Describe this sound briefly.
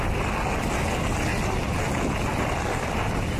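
Heavy rain falling steadily as an even hiss, with wind buffeting the microphone as a low rumble.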